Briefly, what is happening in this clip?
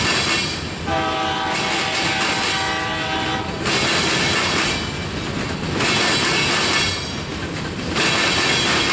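Empty covered hopper cars of a grain train clattering over a railroad diamond, their wheels banging across the crossing in an even repeating rhythm. A locomotive horn sounds several long blasts.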